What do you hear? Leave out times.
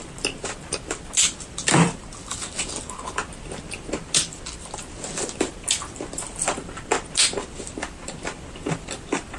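Close-up eating of a chicken leg: biting, tearing and chewing the meat.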